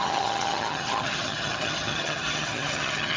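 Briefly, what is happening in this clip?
Plastic wheels of a toy dump truck rolling and rattling along a concrete sidewalk as it is pushed.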